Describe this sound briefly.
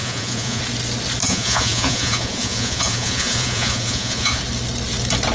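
Glass noodles and vegetables sizzling in a stainless steel skillet as they are tossed with a wooden utensil and a metal spatula, with repeated scrapes and clacks of the utensils against the pan.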